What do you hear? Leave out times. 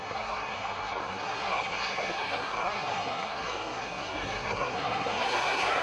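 Jet aircraft engines in several clips.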